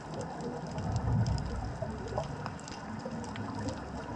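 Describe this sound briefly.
Underwater ambience picked up by a GoPro in its housing on the reef.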